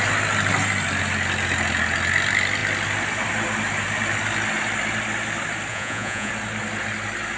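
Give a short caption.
Diesel engines of a backhoe loader and a loaded oil-palm truck working under load as the backhoe's front bucket pushes the bogged truck up a muddy slope.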